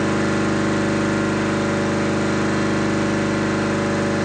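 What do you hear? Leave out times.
Hatlapa V150 marine piston air compressor running steadily, a loud even mechanical hum with a rapid regular beat.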